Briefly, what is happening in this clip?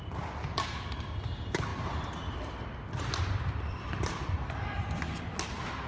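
Badminton play in a large hall.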